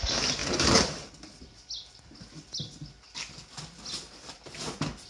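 Cardboard packaging scraping and rustling as a plastic mower body and cardboard inserts are pulled about in their box: a loud scraping rush lasting about a second near the start, then scattered light knocks and rustles.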